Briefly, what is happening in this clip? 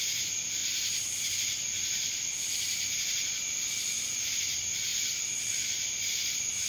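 Chorus of singing insects, which the uploader calls cicadas: a continuous high-pitched trill with a steady, rhythmic pulsing over it.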